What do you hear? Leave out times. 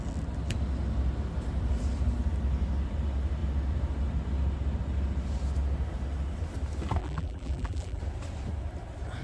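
Scania P truck's diesel engine idling steadily in neutral, heard from inside the cab.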